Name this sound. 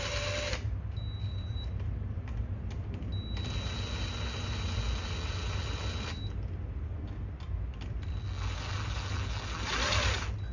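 impact driver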